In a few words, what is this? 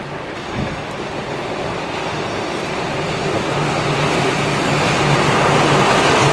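freight train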